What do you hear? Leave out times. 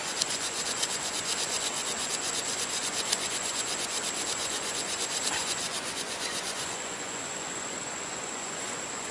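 Friction fire-making.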